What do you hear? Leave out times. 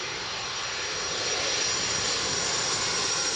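Jet airliner on short final flying close past.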